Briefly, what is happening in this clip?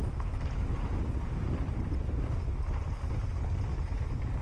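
Steady loud wind rumble on a GoPro microphone as a mountain bike descends fast over a rocky, gravelly trail, mixed with tyre noise on loose stones and bike rattle.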